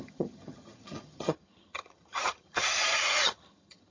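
Power drill/driver running a black screw down through a pine shelf into its support: a short blip of the trigger, then a run of under a second whose whine drops in pitch near the end as the screw bites and seats. Light knocks of the screws and board being handled come first.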